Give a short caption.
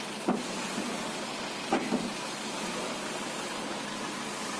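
Steady running noise of the truck-mounted hydraulic crane's engine and hydraulics while it lifts a marine diesel engine.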